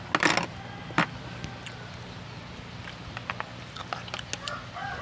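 Eating utensils clinking and tapping against ceramic bowls: a few sharp clicks about half a second and just over half a second in, then lighter scattered taps, over a steady low hum.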